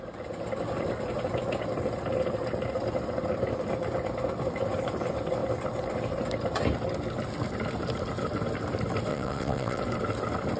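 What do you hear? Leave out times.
Pot of pork neck bones at a rolling boil, bubbling over a steady hum.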